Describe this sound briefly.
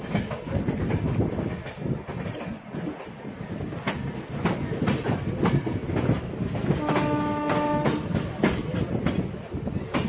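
Clickety-clack and rattle of steel wheels over rail joints as a train of passenger coaches runs past close alongside on the next track.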